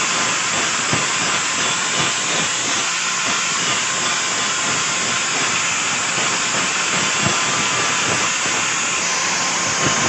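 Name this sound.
angle grinder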